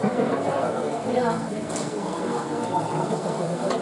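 Many children and adults talking at once, a busy babble of overlapping voices with no single clear speaker.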